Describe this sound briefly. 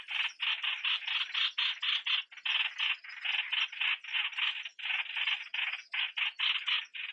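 Yellow-vented bulbuls calling.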